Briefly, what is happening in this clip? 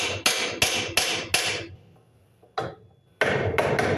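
Hammer blows on a scrap block of wood held against a new treated-pine patio post, knocking the post upright into place under the beam.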